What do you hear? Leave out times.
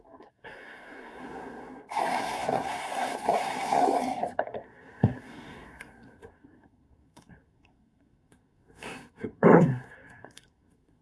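A person slurping strawberry milkshake straight from the cup in three long, loud draws, with quieter breaths between them.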